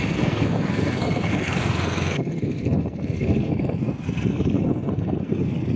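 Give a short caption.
Wind rumbling on the microphone over the sound of road traffic.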